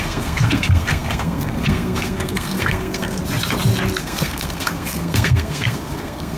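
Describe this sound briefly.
Akita puppies suckling from their standing mother.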